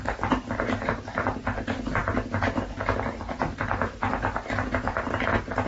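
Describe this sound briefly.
Continuous quiet typing on a Xinmeng M67 mechanical keyboard fitted with lubed TTC Silent Bluish White silent switches and PBT doubleshot keycaps, in a gasket-mounted aluminium case with a polycarbonate plate: a steady stream of soft, muted keystrokes.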